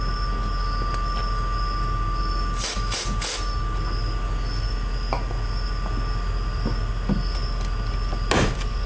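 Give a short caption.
Scattered clicks and light knocks of hands and a small tool pulling a plastic push-in clip and 10 mm bolts from a car's plastic radiator support cover, over a steady low hum.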